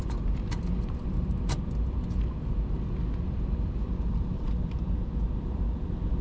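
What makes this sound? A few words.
strainer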